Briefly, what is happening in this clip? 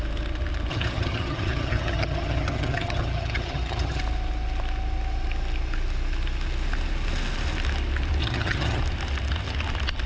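A leisure kart running on a wet track: heavy wind rumble and constant crackle on the microphone, with the kart engine's faint drone rising and falling in pitch.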